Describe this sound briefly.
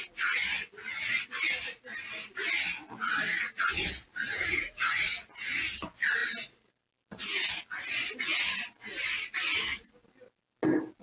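Sticky lint roller rolled back and forth over a fabric mat, its tape peeling off the surface in crackly strokes. A few scattered strokes come first.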